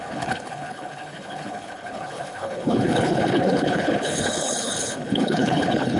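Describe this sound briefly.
A scuba diver breathing through a regulator, heard underwater.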